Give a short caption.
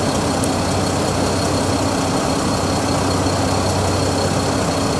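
Brantly B-2B helicopter's piston engine and rotor running steadily with the skids on the ground, a low hum under a steady mechanical noise.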